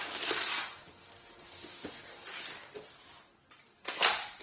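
Plastic wrap around a foam packing block being slit with a utility knife and crinkled. There are two loud rustling bursts, one at the start and one near the end, with a few light clicks between them.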